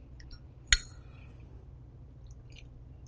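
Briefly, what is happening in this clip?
Thick gram-flour batter with moringa leaves being stirred with a whisk in a glass bowl: soft wet squelching, with a few sharp clicks of the whisk against the glass.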